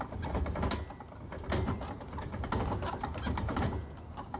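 Roof-lift hand crank of a Forest River Flagstaff pop-up camper being turned to lower the roof, with knocks and creaks of the lift mechanism and frame, roughly one a second.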